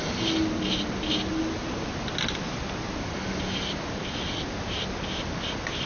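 Watercolour brush stroking across paper: a string of faint, short scratchy strokes, with a light tap about two and a half seconds in.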